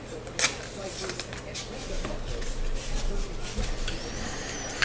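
Trading cards being handled and set down on a tabletop: a light click about half a second in, soft handling noise, and a sharper tap near the end, over quiet room tone.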